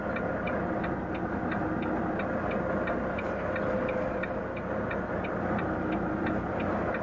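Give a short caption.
A Volvo FM truck's diesel engine running at low speed, heard from inside the cab, with the turn-signal indicator ticking at an even pace throughout.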